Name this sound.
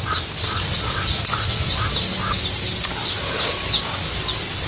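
bird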